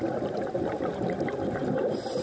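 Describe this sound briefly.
Underwater sound of a diver's breathing: a crackly gurgle of exhaled bubbles that swells and fades in a slow cycle.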